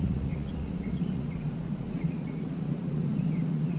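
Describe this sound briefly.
Outdoor ambience of many small birds chirping over a steady low hum.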